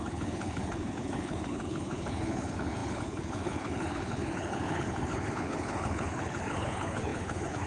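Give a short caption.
Handheld butane kitchen torch on a gas canister, burning with a steady, continuous hiss.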